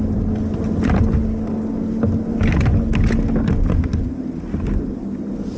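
Hollow knocks and clicks from handling the catch and gear on a plastic fishing kayak, likely stowing the fish in the cooler. One sharp knock comes about a second in, then a cluster of clicks and knocks around two and a half to three and a half seconds in, over a steady low hum that stops about three and a half seconds in.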